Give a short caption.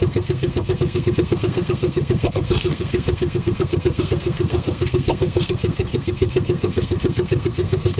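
Small outrigger fishing boat's motor running steadily with a fast, even pulse, unchanging throughout.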